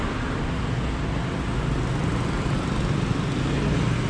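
Busy street traffic: a steady rumble and hiss of passing motor vehicles.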